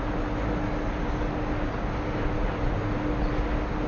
[Zoom H4n Pro] Platform at Mechelen-Nekkerspoel train station.